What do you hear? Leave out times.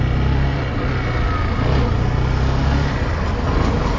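Motorcycle engine running as the bike pulls away from traffic lights and rides along a road, the engine note shifting a few times as it gathers speed.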